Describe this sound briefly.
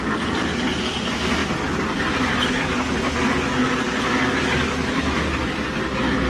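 A concrete mixer running steadily, a constant rattling drone, under the wet scrape of an aluminium straightedge being drawn back and forth across freshly poured concrete to level it.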